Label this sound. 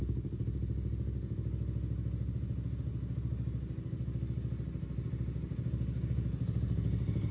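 motorcycle exhaust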